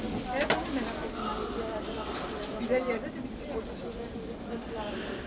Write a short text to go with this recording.
Riding the U-Bahn Mendelssohn-Bartholdy-Park - Gleisdreieck